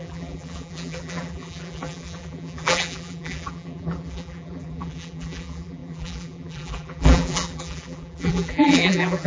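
Kitchen sounds over a steady low hum: a sharp click about two and a half seconds in, then one loud thump about seven seconds in, typical of a refrigerator door being shut. A woman starts speaking near the end.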